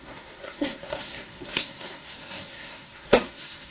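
Cardboard trading-card blaster box being handled and set down on a tabletop: a few light taps, then one sharper knock a little over three seconds in.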